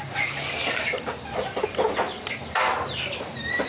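Bantam chickens clucking with short, scattered calls, one of them louder a little under three seconds in.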